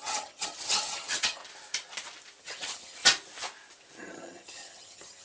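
Irregular clicks, knocks and rustling of hands working the controls of a Bridgeport milling machine to switch it on, with one sharp click about two and a half seconds in.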